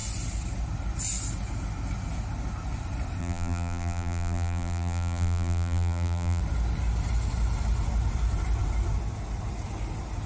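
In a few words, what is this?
diesel locomotive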